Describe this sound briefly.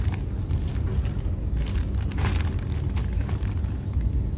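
A new cabin air filter's packaging being handled: the filter slides out of its cardboard box and its clear plastic wrapping crinkles in irregular bursts.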